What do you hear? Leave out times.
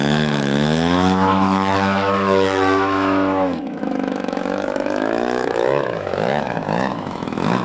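The engine and propeller of a Pilot RC Laser model aerobatic plane in flight. Its pitch rises and falls in long sweeps as the engine revs up and down and the plane passes to and fro.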